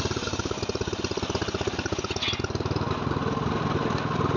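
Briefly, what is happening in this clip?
Engine-driven homemade circular saw bench ripping a mahogany log into boards. The engine runs steadily, its note sagging and recovering under load, and the blade hisses through the wood in several long passes.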